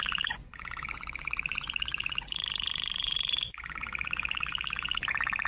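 Domestic canary singing in long rapid rolling trills. Each phrase lasts a second or two before it switches to another, one of them higher and thinner a little before the middle, and there are brief breaks between some phrases.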